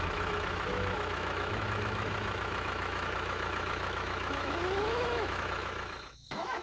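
A motor running steadily, dropping out for a moment a little past five and a half seconds in.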